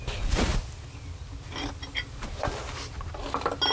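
Hand tools being handled on a concrete floor: scattered scrapes and small knocks, with a short metallic clink near the end.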